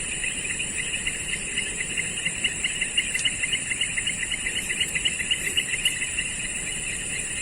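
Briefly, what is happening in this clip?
Insects chirping in pond-side vegetation: a steady high-pitched drone with a fast pulsing trill of chirps over it.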